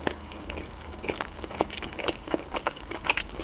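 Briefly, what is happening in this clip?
A woman chewing a mouthful of manti (steamed meat dumplings) with her mouth closed.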